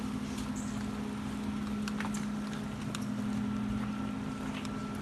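Steady low mechanical hum of running machinery, holding one pitch, with a faint higher whine above it and a few light clicks.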